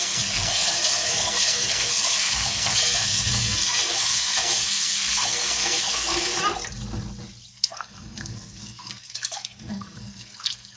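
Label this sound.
water tap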